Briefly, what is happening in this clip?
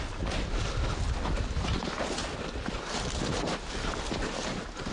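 A runner's footsteps on a snowy trail, a steady run of footfalls close to the microphone.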